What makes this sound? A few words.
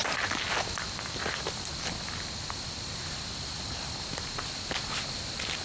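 insects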